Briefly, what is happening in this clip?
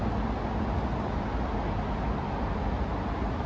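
Steady outdoor hum of distant road traffic, with a few faint clicks.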